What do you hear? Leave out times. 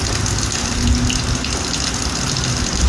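Steady rain falling during a thunderstorm.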